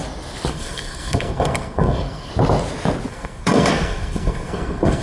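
Footsteps on corrugated COLORBOND steel roof sheets: a run of irregular knocks and thuds on the metal, the heaviest about three and a half seconds in.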